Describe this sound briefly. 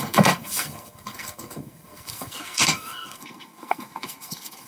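Irregular sharp knocks and clatters of wooden boards and tools being set down and shifted on a workbench.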